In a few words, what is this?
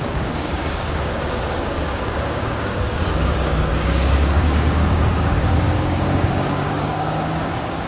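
rain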